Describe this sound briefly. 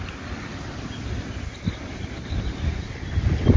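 Wind buffeting the microphone.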